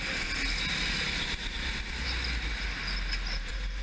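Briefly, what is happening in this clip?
Rimo rental go-kart engine running at race pace, its pitch rising and falling as the kart slows for corners and accelerates out of them, over a heavy constant low rumble.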